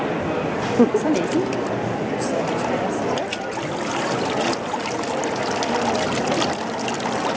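Water trickling and dripping as a wooden papermaking mould and deckle is lifted out of a vat of paper pulp and drains, over the steady background chatter of a busy hall and a short laugh.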